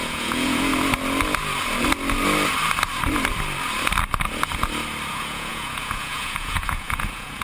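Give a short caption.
Dirt bike engine running on a trail ride, its pitch rising and falling repeatedly as the throttle opens and closes, with a few sharp knocks from bumps.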